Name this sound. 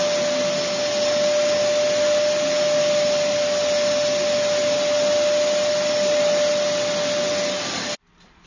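vacuum cleaner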